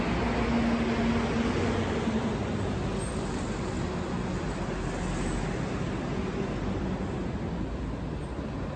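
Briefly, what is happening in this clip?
Subway pump train (converted R17/R21/R22 reach cars with an R65 pump car) rumbling through an underground station on steel wheels and rails.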